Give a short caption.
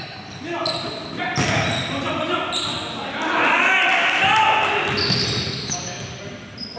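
Basketball game sounds in a large, echoing gym: a basketball bouncing on the hardwood floor, with players' voices and shouts on the court.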